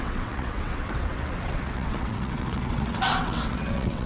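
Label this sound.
road traffic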